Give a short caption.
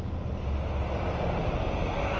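Motorcycle engine running steadily under way.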